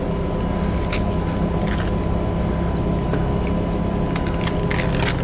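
Steady low mechanical hum with a faint constant high tone, and a few soft clicks and rustles as a black rubber hose is handled and moved.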